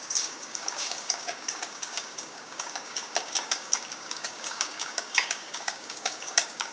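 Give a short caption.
A Rottweiler gnawing at a whole raw, frozen turkey.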